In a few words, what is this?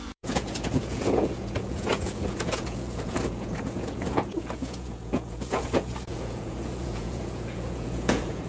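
refrigerator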